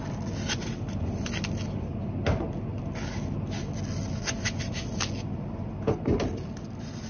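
Kitchen knife cutting apple on a wooden cutting board: a few faint clicks, a sharp knock of the blade on the board about two seconds in and a double knock about six seconds in, over a steady low background hum.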